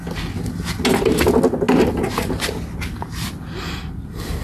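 A few knocks and rattles as a petrol lawn mower is shifted and turned on paving slabs, loudest about one and a half seconds in, followed by light scuffing and rustling.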